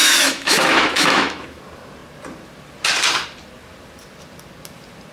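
Cordless drill driving a screw through a jar lid into a wooden spice rack: the motor runs and stops about half a second in, then two short trigger bursts just after a second, and one more short burst about three seconds in.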